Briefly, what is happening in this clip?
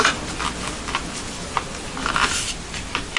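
Sheet of paper being folded and creased by hand, rustling and crinkling with scattered sharp crackles as the folds are pressed flat.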